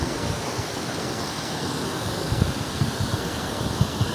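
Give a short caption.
Pressure washer spraying a high-pressure jet of water onto a mower: a loud steady hiss whose tone shifts as the spray sweeps across the machine.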